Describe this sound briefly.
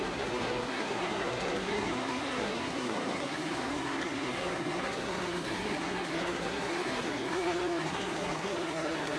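Vintage John Deere two-cylinder tractor engine running steadily under heavy load as it drags a weight-transfer pulling sled.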